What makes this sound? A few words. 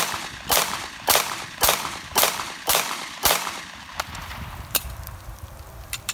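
pistol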